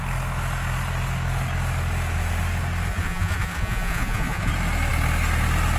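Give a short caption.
Mahindra 585 DI tractor's four-cylinder diesel engine running steadily while pulling a tine cultivator through the soil.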